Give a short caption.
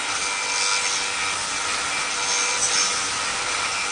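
Benchtop disc sander running steadily with a steady whine from its motor as the edge of a steel plate cut from a chainsaw guide bar is ground against the abrasive disc, throwing sparks.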